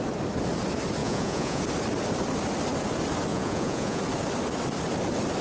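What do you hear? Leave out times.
Steady rushing road and wind noise from a Jeep driving along, with no engine note or separate events standing out.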